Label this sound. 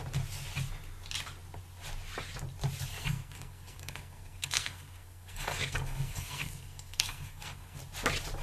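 book pages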